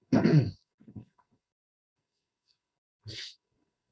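A man clearing his throat once, a short voiced burst about half a second in, then a brief breathy puff near the end.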